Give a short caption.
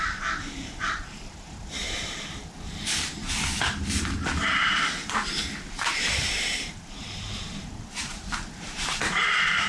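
A man breathing hard while holding a forearm plank.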